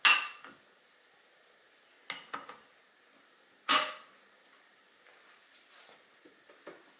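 Rifle scope rings knocking and clicking metal on metal as the scope is set onto and seated on a scope mount: a few sharp clicks, the loudest about half a second and three and a half seconds in, then faint taps near the end.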